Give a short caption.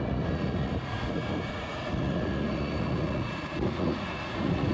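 Shockwave jet truck's three jet engines running at full thrust.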